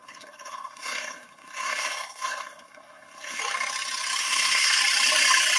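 Box scraper cutting the spinning wood blank on a lathe, taking down a high spot in the middle of the recess: a few light touches, then from about halfway a steady cutting hiss that grows louder toward the end.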